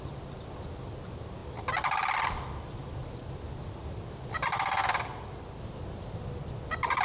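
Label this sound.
animal call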